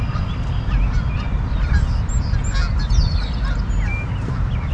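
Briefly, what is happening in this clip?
Birds chirping and calling in many short notes, over a loud, uneven low rumble of wind on the microphone.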